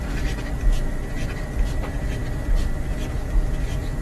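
Pen writing on paper: faint, scattered scratching strokes as numbers are written out by hand.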